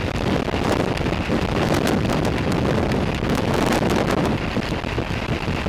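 Strong wind buffeting the microphone of a camera on a motorcycle riding at motorway speed, a loud, rough, steady rush.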